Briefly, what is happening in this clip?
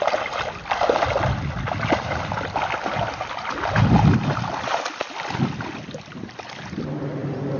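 Herabuna (Japanese crucian carp) splashing and thrashing in shallow, reedy water during their spawning run, in repeated bursts of splashing with quieter gaps between.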